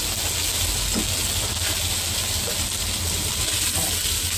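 Chicken wings sizzling steadily in a dry nonstick wok, frying in the fat that has rendered out of their own skin, with no oil added.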